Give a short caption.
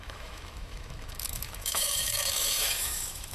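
Metal camp pots handled on a stainless table.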